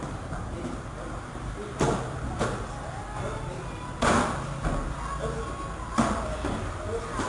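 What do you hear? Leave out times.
Muay Thai kicks and knee strikes landing on strike pads held by an instructor.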